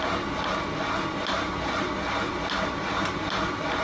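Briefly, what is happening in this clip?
Homemade battery- and electric-motor-driven crank-and-linkage machine with a flywheel running.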